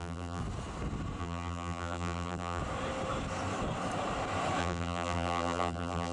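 Electric tram pulling away from a stop, heard from an open side window: a faint motor whine over the rumble of the wheels on the rails and wind noise.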